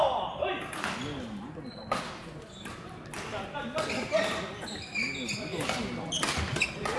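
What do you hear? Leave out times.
Badminton in a large sports hall: frequent sharp knocks of rackets striking shuttlecocks from several courts, mixed with players' and onlookers' voices, all echoing in the hall.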